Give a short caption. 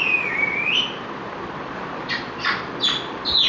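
African grey parrot whistling and chirping.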